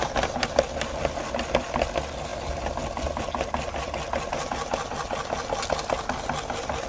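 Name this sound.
meat grinder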